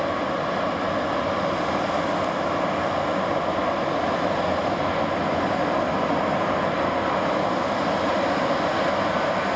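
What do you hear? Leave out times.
Boeing 757-200 airliner on final approach, its two turbofan engines giving a steady rumbling roar with a faint whine that grows slowly louder as the aircraft comes nearer.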